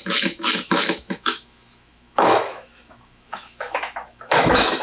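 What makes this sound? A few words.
ratchet wrench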